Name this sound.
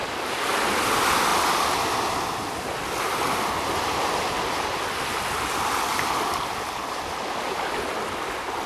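lake waves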